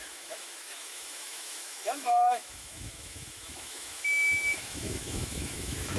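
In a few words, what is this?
handgun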